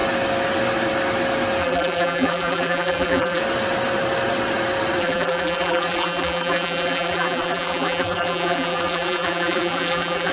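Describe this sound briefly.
Electric air blower running steadily through a ribbed hose: rushing air with a steady high whine. It is blowing cold air on a preheated 3D printer bed to force the temperature down and test the printer's thermal runaway protection.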